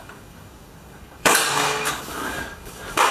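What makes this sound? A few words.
air rifle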